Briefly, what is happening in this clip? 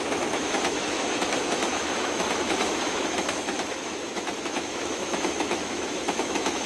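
Diesel-hauled freight train passing: a long line of wagons rolling by with a steady rumble and clatter of wheels on the rails, growing louder.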